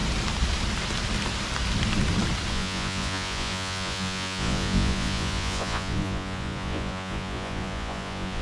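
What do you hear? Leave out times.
Heavy rain falling in a thunderstorm.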